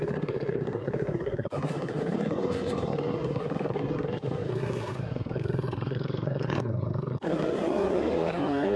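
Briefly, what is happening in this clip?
Motorcycle engine running under way, its pitch climbing and dropping back several times as it accelerates through the gears, with wind noise on the microphone. The sound breaks off abruptly a few times.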